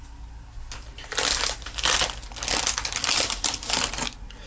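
A small plastic snack packet crinkling as it is handled, quiet at first and then a run of irregular crackles for about three seconds.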